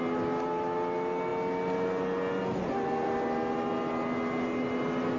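BMW E60 M5's V10 engine pulling hard under full-throttle acceleration, heard from inside the cabin. The engine note climbs steadily, drops sharply with an upshift about two and a half seconds in, then climbs again.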